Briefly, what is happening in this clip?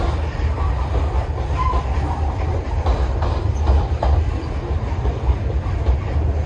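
Freight train of covered hopper cars and a tank car rolling past at steady speed: a continuous low rumble with wheels clicking over rail joints, and a few brief squeaks of wheel on rail.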